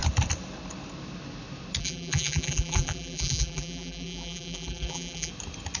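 Typing on a computer keyboard: a quick cluster of keystrokes at the start, a longer run of key presses from about two seconds in that ends with a harder stroke, then a few scattered taps near the end.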